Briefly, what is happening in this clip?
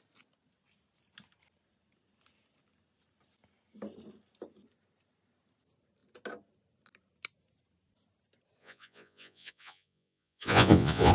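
Kitchen handling sounds: scattered clinks, knocks and clatter of a metal pot and dishes.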